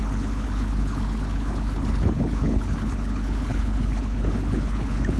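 Boat's DAF 475 six-cylinder diesel running steadily under way, with water rushing along the hull. There is a brief louder jolt a little over two seconds in.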